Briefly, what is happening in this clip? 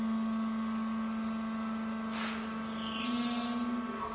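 Hydraulic power unit of a vertical fiber baler, its electric motor and pump running with a steady whine and hum.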